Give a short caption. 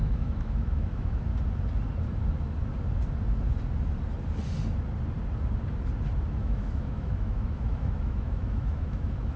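Cabin running noise of an E5-series shinkansen at speed: a steady low rumble with a faint steady whine. A few brief clicks come through.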